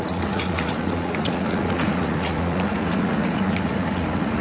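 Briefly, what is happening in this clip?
Cats crunching dry kibble, a run of small irregular crunches and clicks over a steady low background hum.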